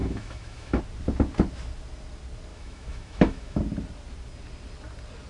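Footsteps and light knocks on the wooden floor and joinery of a yacht's cabin: a dozen or so irregular bumps, the sharpest about three and a half seconds in, over a low steady hum.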